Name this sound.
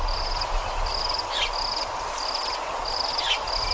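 insect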